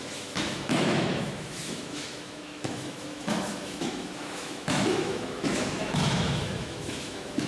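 Aikido students falling and rolling on tatami mats: about eight thuds of bodies landing at uneven intervals, some coming in quick pairs.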